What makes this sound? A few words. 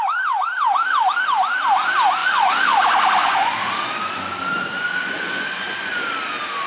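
siren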